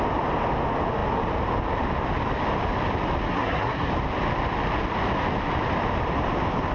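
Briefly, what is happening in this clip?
Steady rush of airflow over a GoPro mounted on a Litespeed RS 3.5 hang glider's wing in flight, with a faint steady whistle running through it.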